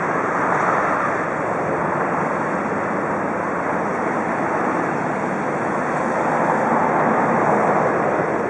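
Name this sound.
boat wake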